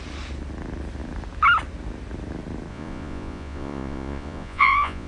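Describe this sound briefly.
Tabby kitten purring steadily in its sleep, a continuous low rumble.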